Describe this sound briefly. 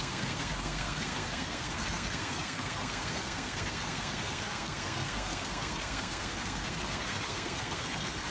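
Water from a garden water feature running in a shallow sheet over stone paving and spilling over a rocky stone edge. It makes a steady, unbroken splashing flow.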